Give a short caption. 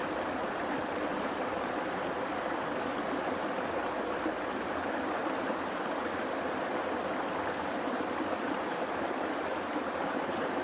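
Shallow rocky creek flowing over stones and through small riffles, a steady sound of running water.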